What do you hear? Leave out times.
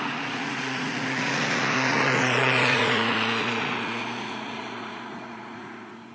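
Chip-tuned Ford Mondeo driving past at speed.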